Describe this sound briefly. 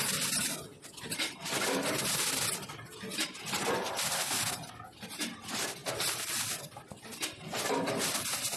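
Automatic pet-food weighing and pouch-packing machine running through its cycle.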